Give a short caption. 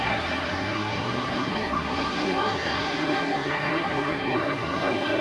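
Police car siren in a fast yelp.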